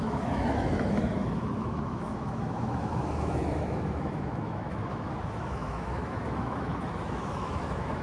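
Steady road traffic noise from cars on the street, a little louder about a second in.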